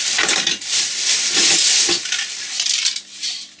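Plastic carrier bag rustling and crinkling as it is rummaged through, with hard items inside knocking and clinking together in quick irregular clicks.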